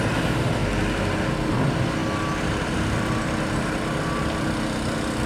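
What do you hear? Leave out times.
Heavy diesel engines running steadily, from a city bus and a backhoe, mixed with street traffic: a continuous low engine hum with no sharp events.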